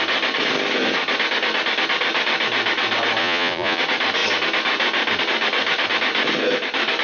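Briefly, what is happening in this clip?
A continuous rasping noise with a fast, even flutter.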